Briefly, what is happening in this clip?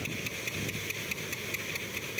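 Tractor-powered groundnut thresher running steadily while peanut vines are fed in: a constant engine drone under a loud, even hiss.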